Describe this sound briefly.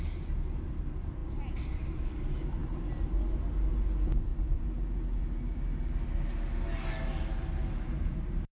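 Inside a moving car's cabin: a steady low engine and road rumble as the car drives along city streets, swelling and easing a little with speed.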